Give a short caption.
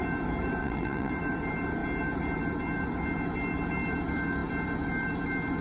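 Railroad grade-crossing warning bell ringing steadily over a low, even rumble from the railway, just after the passenger train has cleared the crossing.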